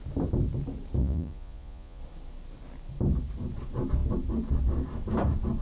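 Irregular knocks, bumps and scraping of a hand and tools working on the shower valve and pipes inside the wall through the access hole in a tub/shower surround, with a few sharper knocks about three and five and a half seconds in.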